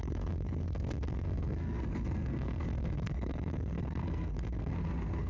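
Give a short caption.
Airbus A320 jet engines at takeoff thrust, heard from inside the passenger cabin during the climb-out from the runway: a loud, steady, deep rumble.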